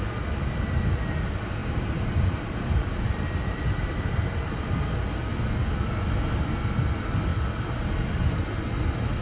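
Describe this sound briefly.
Steady rush of airflow in an ultralight sailplane's cockpit in gliding flight, a loud low rumble of wind noise with no engine. Faint whistles drift slowly up and down above it.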